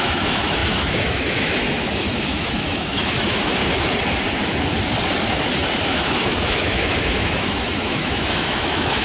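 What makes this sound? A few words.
ocean waves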